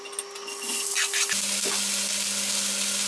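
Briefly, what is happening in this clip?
Chopped onion sizzling in olive oil in a nonstick frying pan, stirred and scraped with a wooden spoon.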